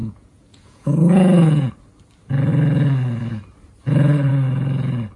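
Toy poodle giving a run of long, drawn-out growling grumbles, each about a second long and following one after another. The dog is protesting at the socks on its feet.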